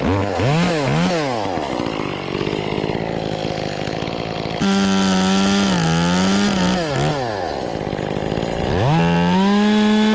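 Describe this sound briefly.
Two-stroke chainsaw revved in short blips.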